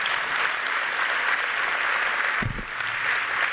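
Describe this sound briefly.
Audience applauding.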